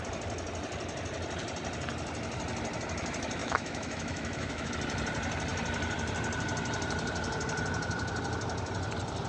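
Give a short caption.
Scania K400EB coach's 13-litre inline-six diesel idling with a steady low rumble, louder close to the rear engine compartment.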